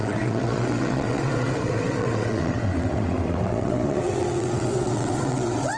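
Stock car engines running loud and steady at the race track, a continuous low rumble.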